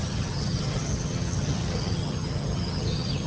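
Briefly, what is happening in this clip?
Woodland insects chirping in a steady, high, pulsing chorus, with a few short falling calls now and then, over a steady low rumble.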